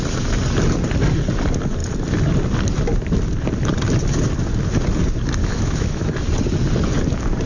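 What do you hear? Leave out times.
Mountain bike riding fast down a dirt singletrack: wind buffeting the camera microphone over the rumble of the tyres on dirt, with the bike clattering over bumps.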